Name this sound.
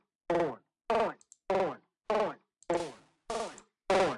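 drum machine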